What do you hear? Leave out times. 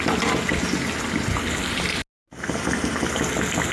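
Kakara pitha deep-frying in hot oil: a steady sizzle and bubbling with small sharp crackles, as the pithas puff up and float. The sound drops out abruptly to silence a few times for a moment.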